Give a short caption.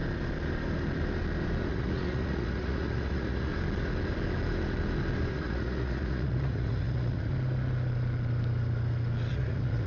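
Motorcycle engine running steadily while riding on a smooth paved road, under a steady rush of wind and road noise.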